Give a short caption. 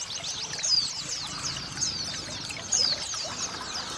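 Many white-eyes (pleci) chirping and twittering together in a dense, unbroken chorus of quick, high, overlapping chirps.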